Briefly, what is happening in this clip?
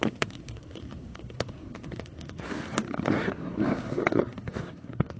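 Burning pile of logs and brush crackling, with irregular sharp pops and snaps.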